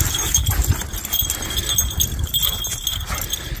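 Two dogs running and playing in snow: their footfalls and scuffling over a low, uneven rumble, with no barking.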